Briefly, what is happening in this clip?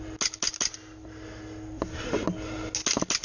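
Airsoft gunfire.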